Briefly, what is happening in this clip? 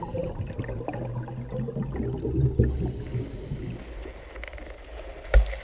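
Scuba diver's regulator breathing, heard underwater.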